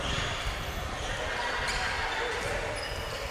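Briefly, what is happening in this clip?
Hall noise of an indoor basketball game: low crowd chatter echoing in the gym, with a few soft basketball bounces on the hardwood court.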